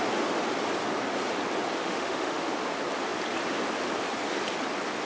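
Fast-flowing stream rushing steadily.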